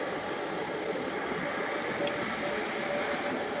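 Steady hiss of a running fan, with a faint thin tone through the middle.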